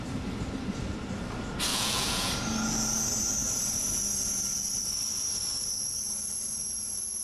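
SBB ETR 610 electric train moving along a station platform with a steady rail rumble. A short loud hiss comes about one and a half seconds in. From about two and a half seconds in, a steady high-pitched squeal of the wheels or brakes sounds over the rumble.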